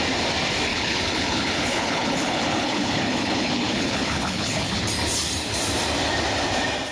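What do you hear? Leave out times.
Long freight train of open-top wagons passing close at speed: a loud steady rumble and rattle of wheels and wagons on the rails.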